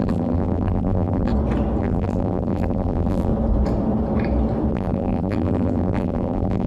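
A person chewing ravioli, with small irregular clicks of eating, over a steady low hum.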